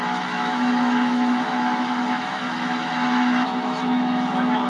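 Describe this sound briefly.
Light piston-engined propeller aircraft, RAF Grob Tutors with four-cylinder Lycoming engines, running on the ground with a steady, pitched drone.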